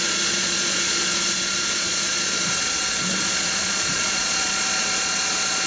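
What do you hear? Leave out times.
Optimum milling machine under CNC control chamfering the edges of an aluminium plate: the spindle runs with a steady high hiss, and the axis motors hum in low steady tones that change pitch and stop and start as the table moves from corner to corner.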